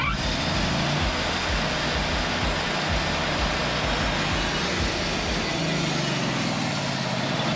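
Wood-Mizer LT40 portable sawmill's engine running steadily. The mill's hydraulics and carriage drive are running slow, which the owner puts down to the drive motor not getting enough power, or to the cold.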